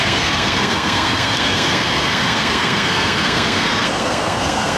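Business jet's engines at takeoff power during the takeoff roll and climb-out: a steady jet noise. About four seconds in, the sound changes abruptly.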